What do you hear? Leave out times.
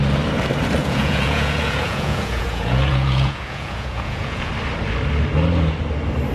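Engine of an off-road competition car revving hard under load as it drives close by through deep mud, the revs rising and falling as it fights for grip.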